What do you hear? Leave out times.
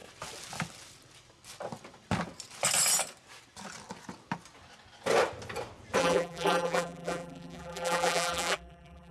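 Metal tools and parts clinking and clattering as they are handled.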